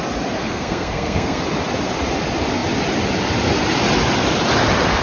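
Sea surf: waves breaking and foamy water rushing up the sand, growing louder in the last couple of seconds as a wave washes in.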